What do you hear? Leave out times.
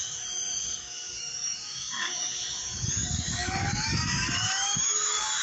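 INGCO MG1309P 130 W mini rotary grinder running with no load: a high-pitched electric motor whine.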